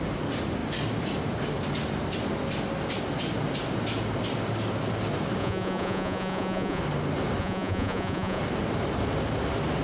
Cervecería Quilmes - Caminata por la Fábrica 2
Caminando por la fábrica de cerveza Quilmes (2).
19 October 2020, ~15:00